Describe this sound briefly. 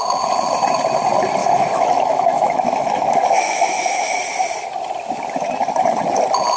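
Scuba diver breathing through a regulator underwater.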